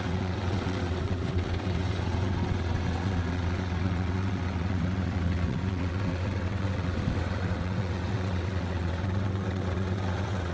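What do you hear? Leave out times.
Vermeer SC602 stump grinder's engine running steadily and loudly, a continuous even drone.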